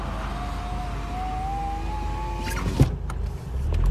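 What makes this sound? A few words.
car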